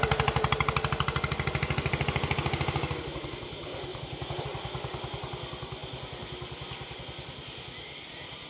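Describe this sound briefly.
A motor vehicle's engine passing by.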